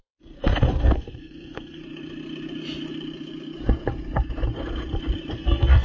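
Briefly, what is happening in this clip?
Water splashing and wind buffeting on a boat-mounted action camera.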